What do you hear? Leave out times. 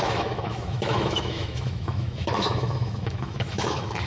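Tennis ball hit back and forth in a hard-court rally.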